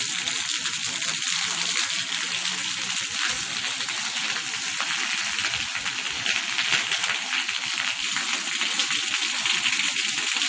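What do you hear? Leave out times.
A steady crackling hiss, strongest in the upper range, with no speech.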